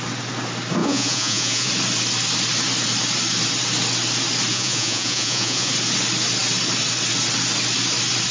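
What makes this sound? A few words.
water tap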